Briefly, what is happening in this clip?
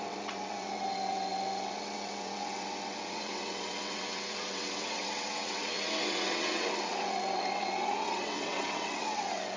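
Electric motor and propeller of a Multiplex Mentor RC model plane taxiing, its whine rising and falling in pitch again and again as the throttle is opened and eased off.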